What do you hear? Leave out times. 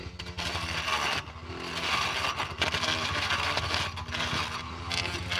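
Small electric motor of a cable-powered pole grass cutter running steadily, with bursts of rasping as its spinning blade cuts through weeds and small plants at ground level; the motor's pitch dips briefly at times as the blade takes the load.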